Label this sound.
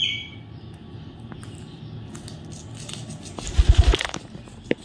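parakeet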